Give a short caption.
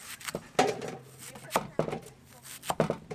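Cleaver chopping an onion on a wooden chopping block: sharp knocks of the blade striking the wood at an uneven pace.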